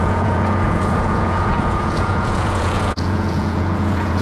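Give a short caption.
Tractor engine running steadily under load while pulling a chisel plow, with the rushing, crumbling noise of soil and clods churned up by the plow's curved shanks.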